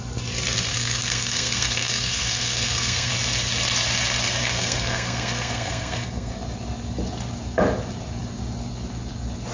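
Bacon and calabresa sausage sizzling in a pot. The sizzle dies down about six seconds in as thick blended cassava is poured over it, followed by a single short knock about two seconds later.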